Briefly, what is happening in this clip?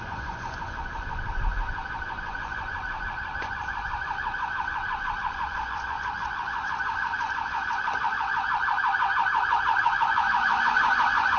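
Emergency vehicle siren sounding in a fast warble, gradually growing louder.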